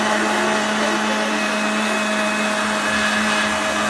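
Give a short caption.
Panasonic mixer grinder running steadily as it blends pancake batter in its jar.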